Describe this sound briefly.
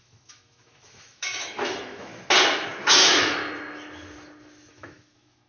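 Grill parts being handled and knocked about, with scraping and clattering knocks.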